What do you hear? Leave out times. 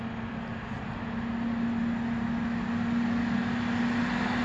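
Fire engine's diesel engine running steadily.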